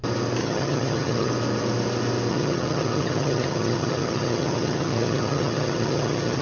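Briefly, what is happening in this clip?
Drill press motor running steadily with a constant hum as a twist drill bores holes into a metal plate.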